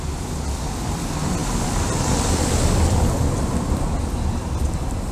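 Wind rumbling on the microphone, with a car passing on a cobbled street; the tyre noise swells to a peak about two and a half seconds in and then fades.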